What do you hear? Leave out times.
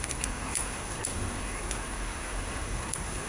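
Small metal parts of a BEST interchangeable lock core being handled in the fingers: a scattered handful of short, sharp clicks at irregular intervals.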